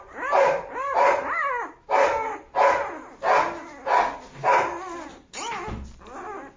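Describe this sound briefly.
Eight-day-old Doberman puppies crying.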